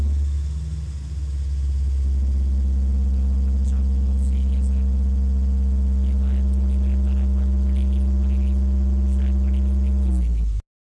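Cattle ambulance truck's engine idling: a loud, steady low hum that cuts off suddenly near the end.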